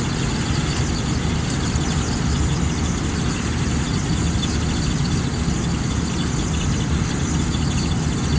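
Steady low hum with no distinct knocks or clicks.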